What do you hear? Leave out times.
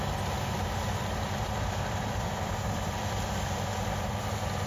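Bizon Rekord combine harvester at work cutting barley, its diesel engine and threshing machinery running steadily.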